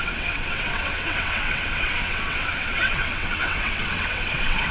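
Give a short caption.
Muddy water sloshing and splashing as people clamber through a pool of floating inflatable inner tubes, over a steady low rumble.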